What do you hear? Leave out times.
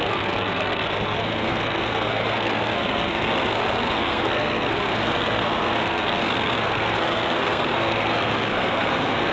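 Airflow rushing over the onboard camera of a Multiplex Cularis electric RC glider in flight, with a steady hum from its electric motor and propeller underneath.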